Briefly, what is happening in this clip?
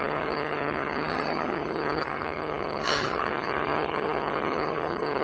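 A steady, loud rumbling drone of unknown origin, one of the reported 'strange sounds in the sky', heard continuously in the open air.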